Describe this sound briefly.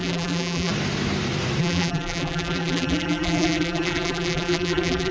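Steady engine and road noise inside a 2007 New Flyer D40LFR diesel city bus under way.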